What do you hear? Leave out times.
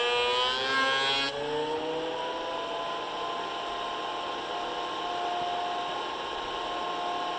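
Harbor Freight benchtop thickness planer cutting solid oak boards.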